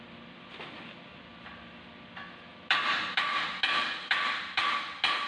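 Hammer striking steel beams in a steady series of blows, about two a second, each leaving a short metallic ring. The blows begin about two and a half seconds in, after a few light knocks.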